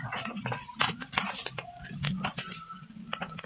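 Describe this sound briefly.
Slotted spatula and tongs clicking and scraping against a nonstick griddle pan as sliced onions and eggs are stirred and turned, many quick irregular taps.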